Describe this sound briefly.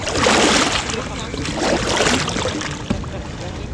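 Wind rumbling on a kayak-mounted camera's microphone on open water, with occasional knocks and rustles as the angler moves about in the kayak.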